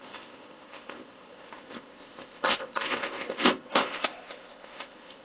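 A quick run of sharp clicks and clattering knocks, starting about two and a half seconds in and lasting about a second and a half, with faint scattered ticks around it.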